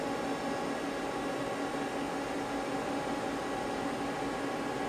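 Steady machine hum and hiss, with a few steady tones and no change throughout, from a machine shop with the CNC lathe powered up and idling.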